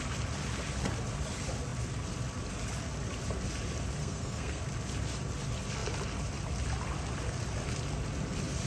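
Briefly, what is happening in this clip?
Cleaning hose water running and splashing steadily over rock, with a low steady rumble underneath.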